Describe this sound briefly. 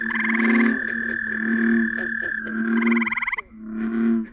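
Recorded calls of northern Wisconsin frogs and toads (wood frog, boreal chorus frog, spring peeper, northern leopard frog, American toad, gray treefrog, green frog and American bullfrog), played in the order of their breeding season. High repeated chirps come first.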